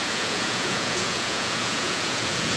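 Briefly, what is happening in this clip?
Heavy rain falling steadily: a dense, even hiss that holds at one level throughout.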